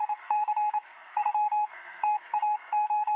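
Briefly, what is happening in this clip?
A single-pitch beep keyed on and off in uneven short and long pulses, like Morse code, over a band of static hiss.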